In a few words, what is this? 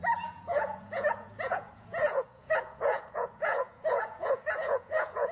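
dog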